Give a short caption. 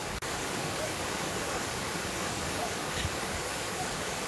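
Steady rush of a small mountain waterfall pouring into a shallow pool, an even hiss of falling water, with a couple of brief low bumps.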